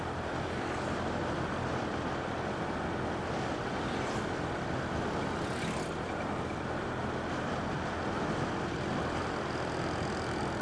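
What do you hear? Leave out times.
Vehicle engine running steadily at cruising speed, with unbroken road and wind noise.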